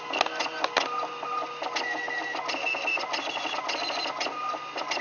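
HP Envy Photo 7830 inkjet printer printing its calibration page, with rapid clicks and short, stop-start motor whines as the page feeds out.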